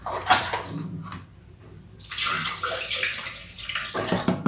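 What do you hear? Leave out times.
Milk poured from a carton into a glass blender jar.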